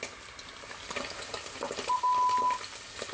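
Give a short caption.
Diced pork fat sizzling and crackling in hot fat as it renders into lard in a small deep-fry pot, stirred now and then with chopsticks.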